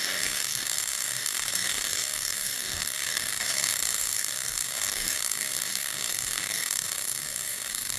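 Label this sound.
welding arc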